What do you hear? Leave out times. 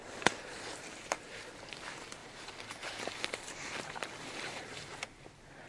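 Footsteps of several people walking, a steady scuffing with a few sharp clicks scattered through it.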